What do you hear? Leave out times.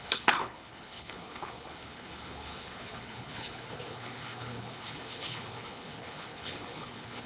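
Small metal hand-tool and rivet parts clicking while a nylon dog collar is worked by hand.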